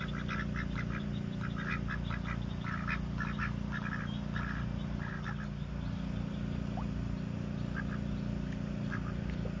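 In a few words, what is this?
duck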